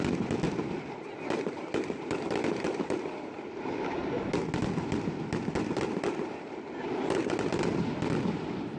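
Fireworks display: aerial shells bursting in several quick volleys of sharp bangs and crackles, with a steady background noise between the volleys.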